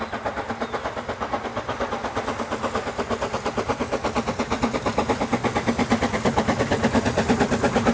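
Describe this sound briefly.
BR Standard Class 9F 2-10-0 steam locomotive 92214 under steam, its two-cylinder exhaust beating rapidly and evenly.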